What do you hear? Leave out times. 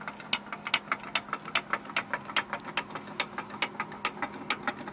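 Wooden hopping kangaroo toy walking down a sloped board track.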